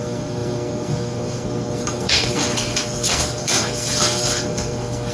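Cosmetic boxes and containers being handled on a table: a few sharp clicks and taps, the two loudest about midway, over a steady low hum.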